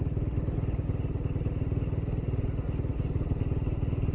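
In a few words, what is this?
motorcycle engine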